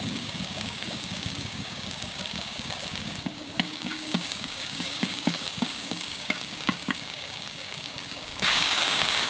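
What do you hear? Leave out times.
Beef slices and julienned ginger sizzling as they stir-fry in oil in a wok.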